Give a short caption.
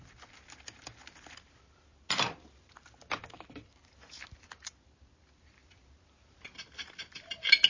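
Metal parts of a moped engine being handled and taken apart by hand: scattered clicks and knocks, with a few short bursts of rattling clinks as the cylinder and head are worked loose from the crankcase.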